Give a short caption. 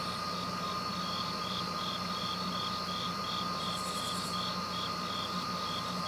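Insects chirping in a rapid, even pulse.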